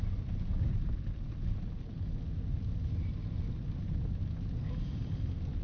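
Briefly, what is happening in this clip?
Steady low rumble of a Range Rover Sport driving on a wet gravel road, heard from inside the cabin: tyre and road noise, with the engine's hum underneath.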